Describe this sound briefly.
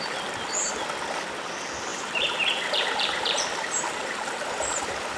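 Shallow stony forest river flowing in a steady rush of water, with several birds calling over it: short high chirps and repeated trilled phrases now and then.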